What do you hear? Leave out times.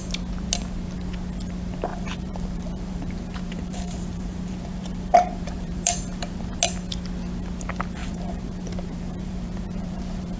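Smoothie being stirred and sipped through a metal straw in a glass, with a few sharp clicks of the straw.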